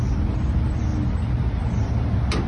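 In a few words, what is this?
background noise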